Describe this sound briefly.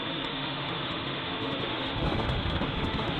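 Quadcopter's electric motors and propellers buzzing in flight, heard up close from on board.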